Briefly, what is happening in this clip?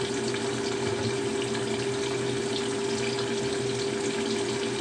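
Tofu frying in hot oil in a pan: a steady sizzle with fine crackles, over a steady low hum.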